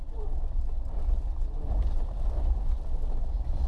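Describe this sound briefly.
Car engine and tyre noise heard inside the cabin on a rough, muddy dirt road: a steady low rumble.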